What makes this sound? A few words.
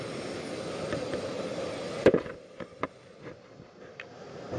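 machinery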